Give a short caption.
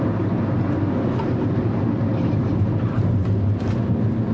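Car engine heard from inside the cabin while driven at speed on a race circuit.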